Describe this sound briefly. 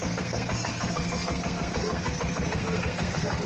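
An engine running steadily: a low hum with a fast, even pulse.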